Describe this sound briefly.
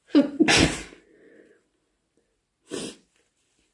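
A person sneezing repeatedly.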